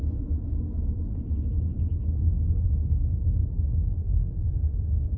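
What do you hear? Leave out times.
Car driving uphill, heard from inside the cabin: a steady low rumble of engine and tyre noise, with a couple of brief knocks from the road.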